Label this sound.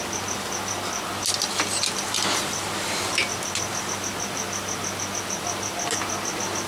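craft knife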